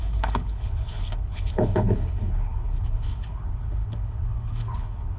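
Clicks and knocks from the metal heater hose line and its quick-disconnect coolant outlet fitting being handled and worked loose, over a steady low hum. The loudest knock comes about one and a half seconds in, and a sharp click comes near the end.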